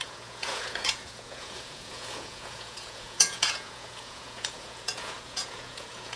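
A metal spoon stirring pork pieces in a metal pot, with sharp clanks and scrapes against the pot, the loudest near the start and about three and a half seconds in, and lighter taps between. Under it a faint steady sizzle of the pork browning in the pot.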